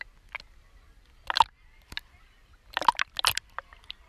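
Pool water splashing and sloshing around a waterproof camera held at the surface, in a run of short splashes. The loudest comes about one and a half seconds in, and a cluster follows around three seconds in.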